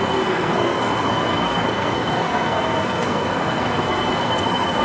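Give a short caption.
A Kanazawa Seaside Line 2000 series rubber-tyred automated guideway train running, with a steady rumble and hiss from the tyres on the guideway.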